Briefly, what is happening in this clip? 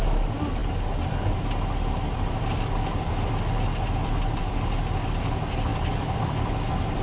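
Diesel engine of a Peterbilt 337 tow truck, heard from inside the cab while driving, running with a steady drone.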